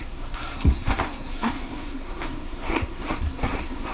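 A person biting into and chewing crinkle-cut potato crisps: a run of short, irregular crunches.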